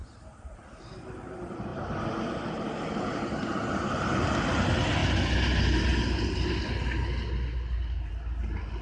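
Diesel engine of a Tata bus growing louder as it comes round the bend and passes close by about five and a half seconds in, with a deep rumble, then easing off as it moves away.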